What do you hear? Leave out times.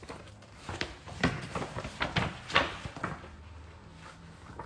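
Handling noise from a smartphone held close to the microphone.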